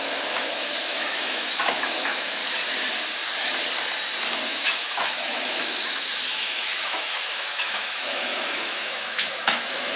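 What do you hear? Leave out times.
Hand sanding or scraping of a plaster of Paris ceiling.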